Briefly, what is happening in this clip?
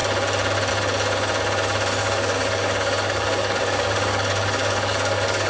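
Film projector running: a steady mechanical whirr over a constant low hum.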